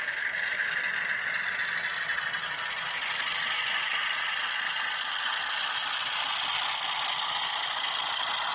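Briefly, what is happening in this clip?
Model Alco RS-3 diesel locomotive running, its LokSound 5 sound decoder playing diesel engine sound through a small speaker, thin with little bass, together with the clatter of the model's wheels on track.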